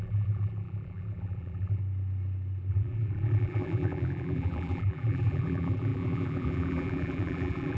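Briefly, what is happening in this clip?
Honda VTR1000 V-twin engine pulling steadily at mid revs while the motorcycle is ridden, heard from the rider's position.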